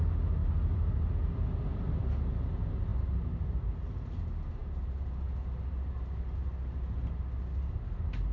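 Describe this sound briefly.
Volvo D10A-285 inline-six diesel of a Volvo Super Olympian double-decker bus running under way, a steady low drone heard from inside the bus.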